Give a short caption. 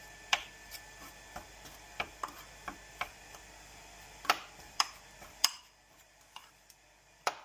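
A metal spoon stirring flour-and-water dough in a ceramic bowl, clinking against the bowl's side in irregular clicks.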